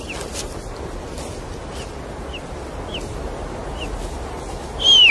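Golden eagle chicks cheeping in the nest while being fed: short, faint, high peeps that fall in pitch, a little under a second apart, with one longer, louder falling call near the end.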